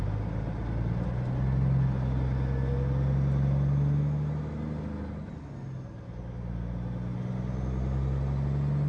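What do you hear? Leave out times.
Peterbilt 379 semi truck's diesel engine running steadily.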